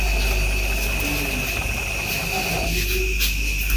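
Crickets trilling steadily at one high pitch, fairly faint, over a low steady hum.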